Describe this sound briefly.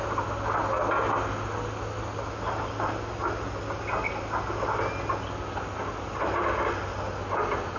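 Insects droning on one steady high pitch, with irregular soft crackles and taps among the foliage.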